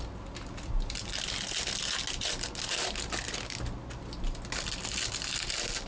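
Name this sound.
foil wrapper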